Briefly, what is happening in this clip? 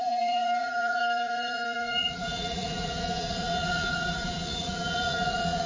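CNC machining center's end mill high-speed roughing an aluminium workpiece: a steady high whine with even overtones.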